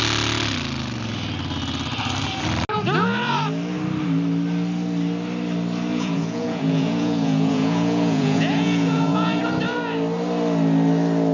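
Mud racing trucks' engines at high revs in the mud: one truck's engine winding down, then after a sudden cut another truck's engine revving up and held at high revs, wavering as it pulls through the mud hole.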